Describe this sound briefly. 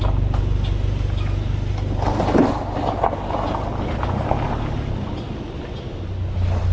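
Wind buffeting the microphone as a steady low rumble.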